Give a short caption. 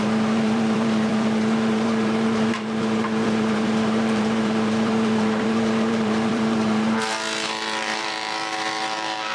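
1930s Osbyverken belt-driven thickness planer running with a steady, loud whine.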